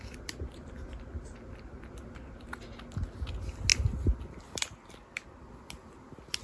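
A domestic cat chewing a snack, with many small sharp clicks of its teeth and a louder stretch of chewing about three to four and a half seconds in.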